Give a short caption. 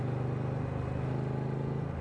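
Triumph Speed Twin 900's 900 cc parallel-twin engine running at highway speed. The engine note steps up and down in pitch several times with throttle and gear changes, over a steady rush of road and wind noise.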